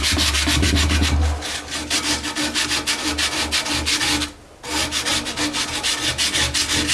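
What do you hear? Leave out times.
Sandpaper being rubbed by hand along a steel kitchen knife blade in quick back-and-forth strokes, a continuous scratchy rasping, broken by a couple of brief gaps between shots.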